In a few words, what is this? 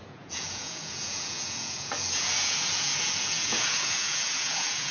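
frying chicken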